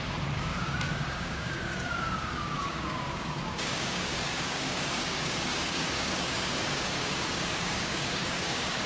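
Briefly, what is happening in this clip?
Steady rain during a thunderstorm, heard as an even hiss.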